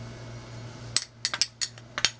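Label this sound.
spoon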